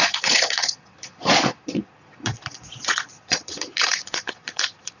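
Trading-card pack wrapper crinkling and crackling as it is picked up and handled, in short irregular rustles.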